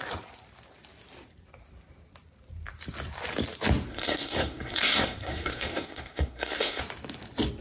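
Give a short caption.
Thick glossy slime being squeezed, poked and stretched by hand, giving dense crackling and squishing.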